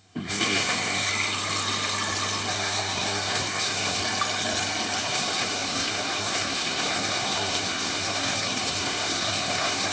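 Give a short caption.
Indesit front-loading washing machine taking in water.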